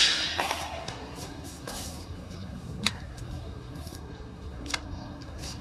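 Footsteps on a tiled rooftop: a few soft clicks about a second apart over a steady low rumble, with a short hissing scrape just after the start.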